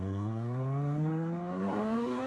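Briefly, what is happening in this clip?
Porsche 997 Carrera flat-six through an EVOX ValveTronic stainless exhaust with the valves open, accelerating hard.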